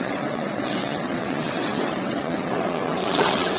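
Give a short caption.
Steady rushing of a swollen river pouring over a weir.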